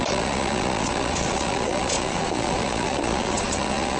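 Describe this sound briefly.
Steady hiss and hum of room noise with scattered light clicks and ticks: a few close together early on.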